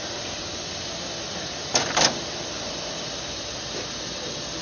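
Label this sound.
tool work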